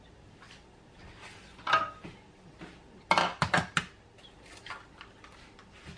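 Kitchen clatter: a few sharp clinks and knocks of dishes or utensils being handled. One rings briefly about one and a half seconds in, and a quick cluster of about four knocks comes about three seconds in.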